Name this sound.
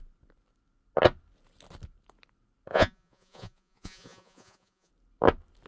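slime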